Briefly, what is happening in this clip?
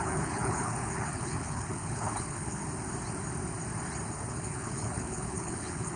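Insects trilling steadily and high-pitched, over an even background hiss that slowly gets quieter.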